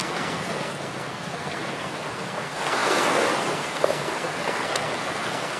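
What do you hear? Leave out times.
Surf washing onto a sandy beach.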